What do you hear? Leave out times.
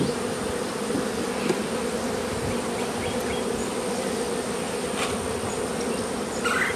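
Honey bees buzzing around an opened hive as its frames are worked, a steady continuous hum.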